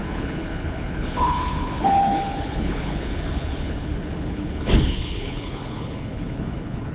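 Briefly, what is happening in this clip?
Tokyu 6000 series commuter train standing at a station with a steady equipment hum.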